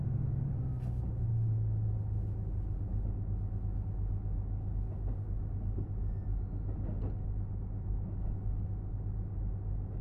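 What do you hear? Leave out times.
Running sound heard aboard a KiHa 75 diesel railcar: a low diesel-engine drone over the rumble of the wheels on the rails.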